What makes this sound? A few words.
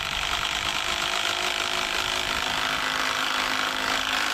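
power tool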